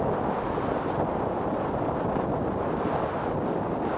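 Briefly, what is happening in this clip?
Steady rushing wind on the camera microphone mixed with the hiss and scrape of a sport luge's railed runners sliding fast over packed snow.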